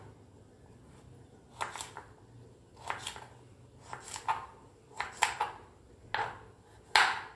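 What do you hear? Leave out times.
Kitchen knife chopping cluster beans on a wooden cutting board.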